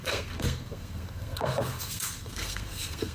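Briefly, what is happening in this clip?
Cooked crab in thick sauce being torn and cracked apart by hands in plastic gloves: irregular sharp cracks of shell and tearing.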